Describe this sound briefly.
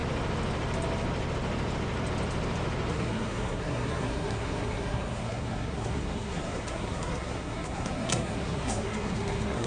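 Kenworth W900L semi truck cruising on a wet highway, heard from inside the cab: a steady diesel engine drone with tyre and road noise.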